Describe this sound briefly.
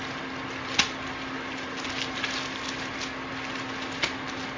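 Handling noise of a shower cap being pulled on and adjusted over the head.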